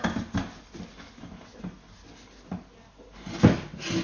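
Stanley stainless-steel vacuum food jar being handled: a click and light rubbing and ticks as its lid is gripped and turned, then a knock about three and a half seconds in as the jar is set down on the countertop.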